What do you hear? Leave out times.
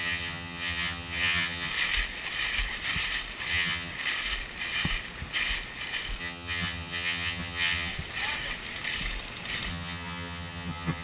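Footsteps crunching through dry fallen leaves at a walking pace, with soft thuds of each step.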